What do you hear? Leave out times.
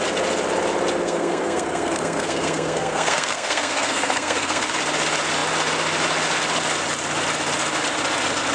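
Forwarder-mounted wood chipper chipping brush and small trees fed in by a crane grapple: a loud, continuous grinding noise over the machine's engine hum, whose tone shifts a couple of times as the load changes.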